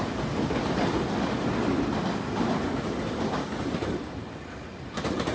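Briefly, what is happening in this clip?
Nankai 8300 series electric train pulling out and accelerating.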